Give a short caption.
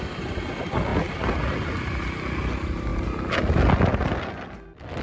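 Wind rushing over the microphone of a phone filmed from a motorcycle moving fast, with the bike's engine running underneath.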